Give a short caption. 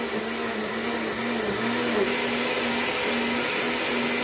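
Countertop blender motor running at speed, liquefying kale, celery and water into a green smoothie.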